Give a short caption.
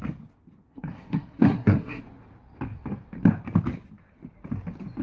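Two people sprinting on wooden decking: fast running footsteps knocking on the hollow boards in quick irregular clusters.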